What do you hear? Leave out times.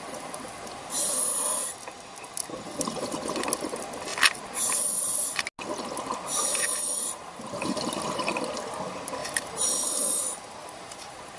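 A scuba diver breathing through a regulator underwater.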